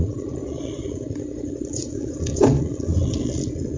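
Low rumbling outdoor noise with faint high chirps, broken about two and a half seconds in by a single sharp knock or slap, the loudest sound here.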